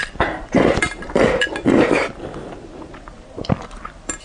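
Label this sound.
eating noodles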